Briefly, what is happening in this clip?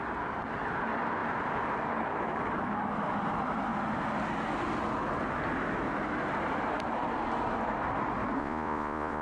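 Cars passing on a road, their tyre and engine noise swelling and fading several times.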